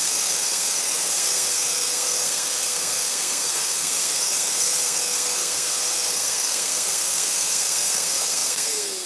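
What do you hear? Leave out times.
Kärcher WD3 1000-watt wet and dry vacuum cleaner switched on.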